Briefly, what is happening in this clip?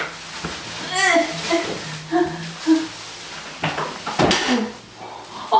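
A woman making short, wordless vocal sounds of effort while straining to get up out of an armchair, bound in many layers of cling wrap.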